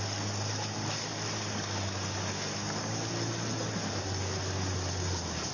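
Rushing river water around an inflatable raft: a steady, noisy rush. A steady low hum runs underneath and cuts out shortly before the end.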